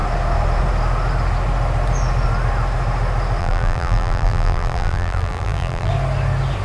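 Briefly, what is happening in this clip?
Birds calling over a steady low rumble.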